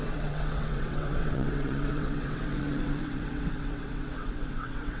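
Motor of an open dive boat running steadily under way, with a low, even engine hum over water and wind noise.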